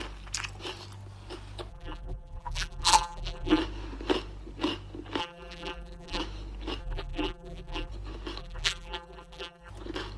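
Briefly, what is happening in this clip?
A person crunching and chewing raw vegetables close to the microphone, carrot sticks and crisp romaine lettuce, with many sharp, irregular bites and chews throughout. A steady low hum lies underneath.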